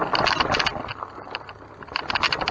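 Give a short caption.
Mountain bike rolling over rough trail: tyres crunching and the bike rattling with many sharp knocks and clicks.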